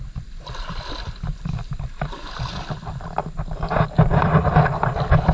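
Splashing and sloshing in shallow creek water, busier and louder in the last two seconds with quick irregular splashes.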